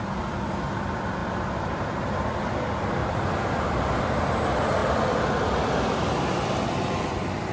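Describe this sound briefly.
Large four-wheel-drive John Deere tractor's diesel engine running steadily as it drives close past, pulling a grain cart.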